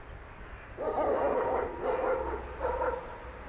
Hayange, France - Old dog and the old mine
Near to the Gargan mine in Hayange, an old but still nasty dog is barking. Lorraine area is so welcoming everytime we go here ! At the end of the recording, a goshawk is hunting crows.